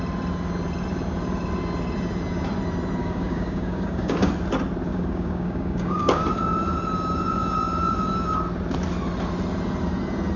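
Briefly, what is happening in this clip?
Truck's diesel engine idling with a steady low hum, under a faint thin whine.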